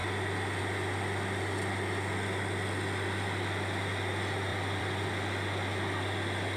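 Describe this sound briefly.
Truck-mounted borewell drilling rig running steadily while drilling, a loud unchanging machine drone with a deep hum, as air-flushed muddy water and cuttings gush out of the borehole.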